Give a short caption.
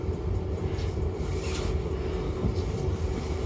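Interior of a London double-decker bus's upper deck while the bus idles in traffic: a steady low engine rumble with a constant hum.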